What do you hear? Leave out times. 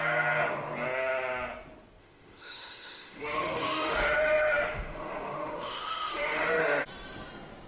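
Sheep bleating over and over, ewes and their newborn lambs, deeper ewe calls mixed with higher lamb calls, each with a quavering tone.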